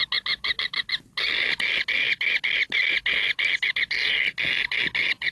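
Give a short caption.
Kingfisher nestlings in their burrow nest calling.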